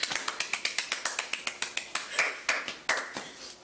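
Hands clapping quickly, about six to eight sharp claps a second, stopping about three and a half seconds in.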